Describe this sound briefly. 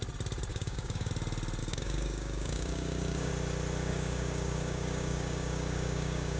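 Honda GC single-cylinder four-stroke engine on a gas-powered hydraulic log splitter starting.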